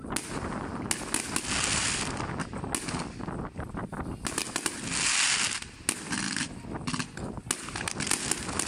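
Aerial fireworks bursting: many sharp bangs in quick succession, with stretches of dense crackling between them.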